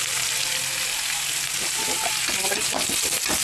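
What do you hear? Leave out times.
Sliced onions and green chillies sizzling in hot oil in a metal pan.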